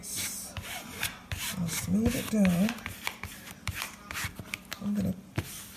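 A plastic credit card scraped and rubbed in repeated strokes across glued fabric, pressing it flat onto leather, with many sharp clicks and taps along the way.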